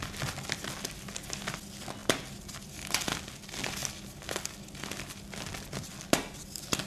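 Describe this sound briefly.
Hands crushing and crumbling blue reformed gym chalk chunks in loose powder: a soft dusty crunching, broken by irregular sharp crackles as pieces snap.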